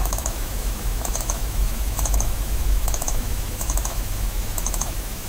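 Computer mouse double-clicked about six times, roughly once a second: faint, sharp paired clicks.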